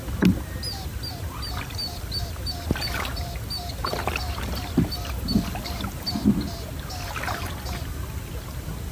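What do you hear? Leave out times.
A small hand-propelled boat moving slowly through still water, with occasional soft knocks and splashes from the strokes.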